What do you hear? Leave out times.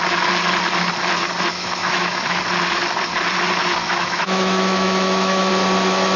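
Countertop blender motor running steadily at high speed, liquefying cucumber, kiwi and water in a glass jar.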